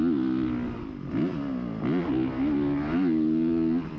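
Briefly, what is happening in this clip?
Motocross dirt bike engine heard from on board, revving up and down over and over as the throttle is opened and shut around the track.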